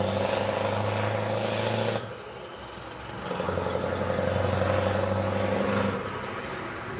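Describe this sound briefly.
Scania V8 truck with a loud open-pipe exhaust driving close past and pulling away. The engine note breaks off and picks up again several times as it accelerates.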